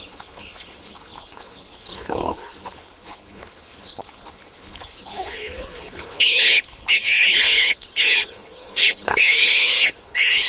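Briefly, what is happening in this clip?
Newborn piglets squealing.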